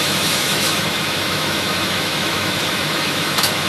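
Steady room noise, an even hiss with a low hum like an air conditioner running, and a light click near the end.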